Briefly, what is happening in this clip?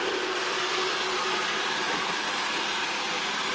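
iRobot Dirt Dog robot floor sweeper running on a hard floor, a steady mechanical whir that holds at an even level throughout.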